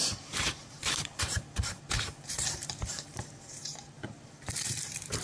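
Irregular light clicks, knocks and scrapes of kitchen dishes and utensils being handled while the counter is tidied.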